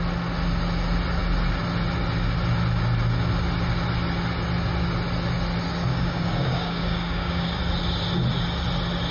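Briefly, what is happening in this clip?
Hot air rework station blowing steadily onto a phone's logic board to heat a chip's solder: a constant rush of air over a low steady hum.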